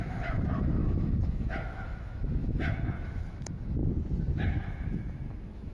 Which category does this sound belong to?
Soundscapes > Urban